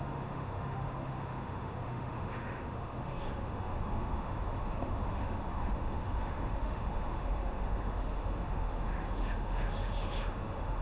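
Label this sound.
birds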